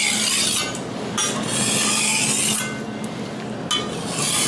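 Thin steel cleaver blade drawn in light strokes across a 1200-grit DMT diamond sharpening plate: three smooth scraping hisses of about a second each, with a short tap between strokes.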